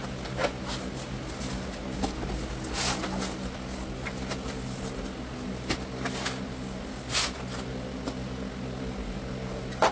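Vinyl planks being laid by hand into floor adhesive: scattered soft knocks and rubs as planks are slid and pressed down, with a few sharp taps near the end, over a steady low hum.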